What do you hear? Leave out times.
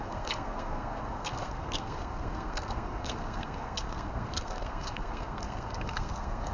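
A person chewing a mouthful of braised pork and egg, with many small mouth clicks scattered throughout, over a steady low background rumble.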